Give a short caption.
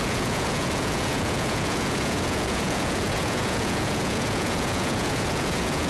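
Engine and propeller of a Boeing F4B-2 replica biplane running steadily in flight, with heavy wind rush over the microphone.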